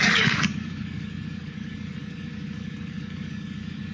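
Clapping that stops under a second in, followed by a steady low hum of room tone.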